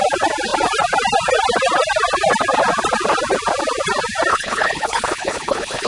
Bijapur, Gol Gumbaz, Dome
India, Karnataka, Bijapur, Gol Gumbaz, mausoleum, Dome, echoe